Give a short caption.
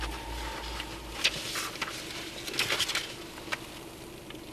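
Paper rustling and crackling in short, uneven bursts as sheets and photographs in a folder are handled and turned, over a faint steady hum.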